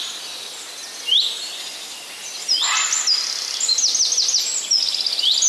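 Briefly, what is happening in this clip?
Several small birds calling, with repeated short falling chirps and fast trills, a few louder sharp calls among them, over a faint steady outdoor hiss.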